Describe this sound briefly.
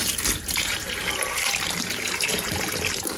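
Water running and trickling while ackee is being washed, with a few light knocks from handling.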